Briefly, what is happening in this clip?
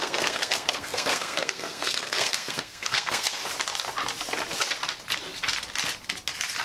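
A large folded paper sewing pattern sheet being unfolded and pressed flat by hand: continuous crinkling and rustling of paper, full of small crackles.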